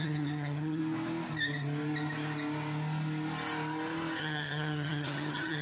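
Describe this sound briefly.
Pickup truck engine held at high revs at a steady pitch while its tyres spin and squeal.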